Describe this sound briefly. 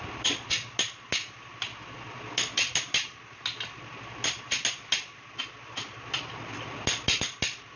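Ratchet wrench clicking in short bursts of two to four sharp clicks, over and over, as the crankshaft main bearing cap bolts are run down on an engine block. A faint steady hum lies underneath.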